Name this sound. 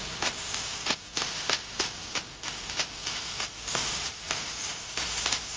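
taps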